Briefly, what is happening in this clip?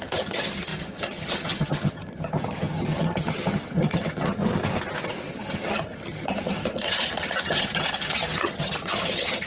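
Plastic shrink wrap being torn off a sealed trading-card box and a foil card pack being torn open, both crinkling and crumpling in the hands.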